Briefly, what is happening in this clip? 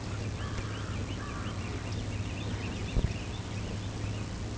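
Birds calling across the water in many short, quick chirps, over a steady low hum.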